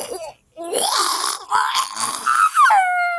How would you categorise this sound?
Speech > Solo speech